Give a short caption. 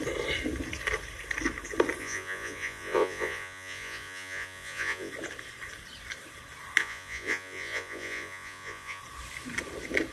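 A dog chewing on a whole rabbit held in its jaws, with irregular crunches and clicks.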